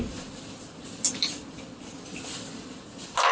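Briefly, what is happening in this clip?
Makeup items handled and set down on a hard surface.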